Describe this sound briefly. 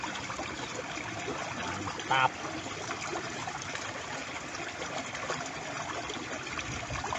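A small, shallow stream trickling and flowing steadily.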